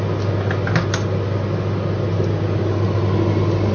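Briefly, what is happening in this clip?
Steady humming drone of a kitchen fan, with scattered light clicks and taps from a wooden spoon stirring in a stainless-steel pot.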